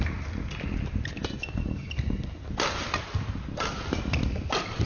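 Badminton rackets striking a shuttlecock in a rally: fainter taps early on, then three sharp hits about a second apart in the second half. A brief high squeak comes before the hits, over a steady low hall hum.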